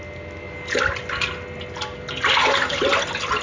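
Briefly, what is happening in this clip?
A hand sloshing and scooping through buttermilk in a metal pot, gathering freshly churned butter.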